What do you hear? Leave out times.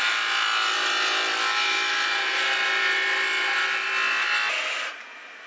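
Hand-held woodturning chisels cutting a spinning wooden spindle on a small wood lathe: a steady rasping, shaving cut.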